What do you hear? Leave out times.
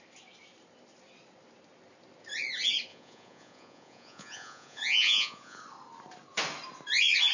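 Female red-sided Eclectus parrot working a plastic foraging toy.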